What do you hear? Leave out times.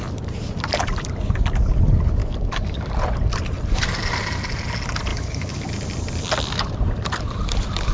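Wind and water sloshing around a small jukung outrigger boat at sea, with a steady low rumble and scattered knocks and clicks.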